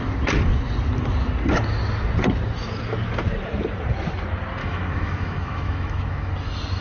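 A pickup truck's rear door being worked: three sharp knocks of the latch and door about a second apart, then a few lighter knocks, over a steady low rumble.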